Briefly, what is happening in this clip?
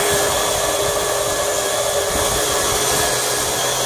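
12-volt portable electric transfer pump running steadily with a whine, pumping new automatic transmission fluid into the transmission.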